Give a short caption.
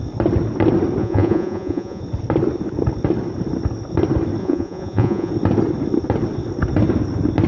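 Aerial fireworks shells bursting: a long run of sharp bangs, often two to four in quick succession, over a constant low rumble.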